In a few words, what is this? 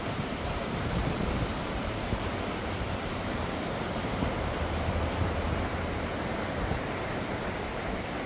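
stream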